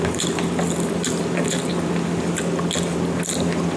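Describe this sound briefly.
A person chewing a mouthful of rice and fried tempe, with many small wet mouth clicks picked up close by a clip-on microphone.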